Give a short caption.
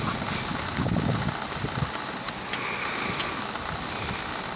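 Galiceno horses galloping and trotting on grass pasture: faint hoofbeats, with a few louder dull thuds scattered through.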